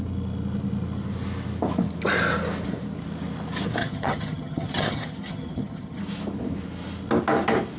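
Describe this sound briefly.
A steady low room hum with scattered handling noises as someone moves about a small room.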